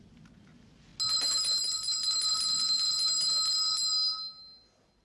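A small hand bell rung rapidly, starting suddenly about half a second in, shaken for about three seconds and then ringing out and fading: a call for the servants to serve supper.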